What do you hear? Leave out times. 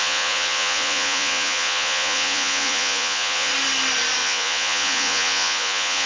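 Handheld Arbortech power carver running steadily, its small cutting wheel grinding into the wood to hollow out a bowl.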